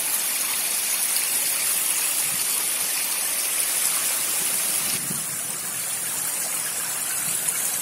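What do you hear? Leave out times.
Steady hiss of running, trickling water from a swimming pool.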